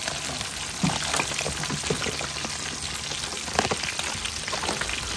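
Small whole fish deep-frying in a pan of hot oil: a steady crackling sizzle with scattered pops.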